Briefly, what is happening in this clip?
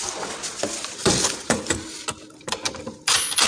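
Cordless screw gun backing out cabinet screws.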